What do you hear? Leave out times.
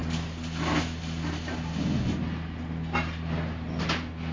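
Factory floor noise: a steady machinery hum, with irregular knocks, clatters and short noisy bursts scattered throughout.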